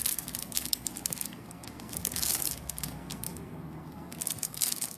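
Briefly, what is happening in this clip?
Clear plastic bag crinkling and crackling as it is handled and opened to take a watch out. Later, the crinkling gives way to a few scattered sharp clicks and taps as the metal watch and its mesh band are handled.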